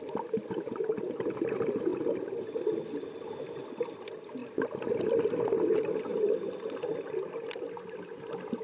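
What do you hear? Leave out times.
Scuba divers breathing through their regulators, heard underwater.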